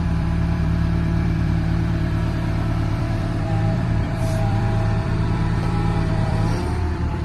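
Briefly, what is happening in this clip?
Caterpillar M315 wheeled excavator's diesel engine running steadily while the hydraulics swing the boom and tilt the bucket.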